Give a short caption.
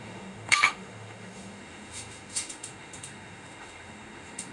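Kitchen utensils knocking against an enamel saucepan.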